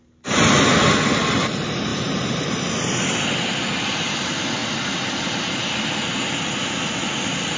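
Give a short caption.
Pink noise test signal played loudly through a 6x9 car-audio speaker.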